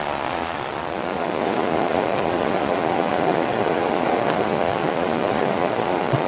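Steady rushing of flowing river water, becoming louder about a second in.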